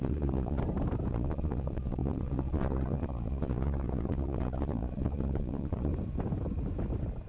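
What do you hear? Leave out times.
Wind buffeting the microphone of a camera on a moving motorcycle, a steady loud rush mixed with engine and road noise.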